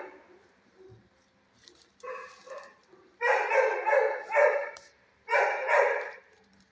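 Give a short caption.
Dog barking in quick runs of several barks, six runs with short pauses between them, the third and last ones shorter and fainter.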